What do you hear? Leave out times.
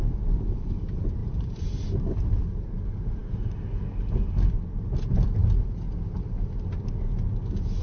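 Car driving along a city street, heard from inside the cabin: a steady low rumble of engine and tyres on the road.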